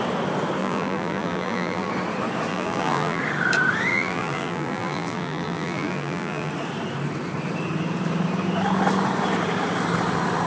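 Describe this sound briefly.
Distant Traxxas Slash 4x4's brushless electric motor (Castle Creations Mamba Max Pro 1415, 2400kv) whining as the truck drives over grass.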